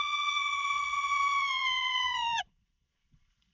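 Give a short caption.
Coyote howler call blown by mouth, giving one long female coyote interrogation howl.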